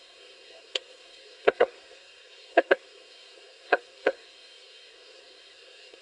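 Geese calling in flight: seven short honks, first a single one, then three quick pairs about a second apart.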